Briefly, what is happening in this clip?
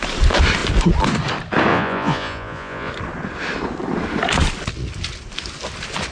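Shotgun shots fired at a passing duck.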